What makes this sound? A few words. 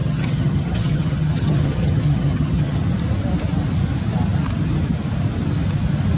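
bird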